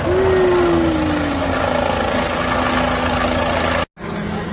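Steady drone of a police helicopter's rotor overhead, mixed with idling car engines, and a single whine that slides down in pitch over its first two seconds and then holds. The sound cuts out completely for a moment about four seconds in.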